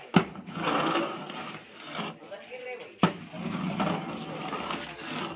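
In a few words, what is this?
ladle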